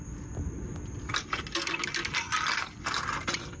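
Irregular light metallic clinks and rattles of heavy fishing tackle being handled, starting a little over a second in.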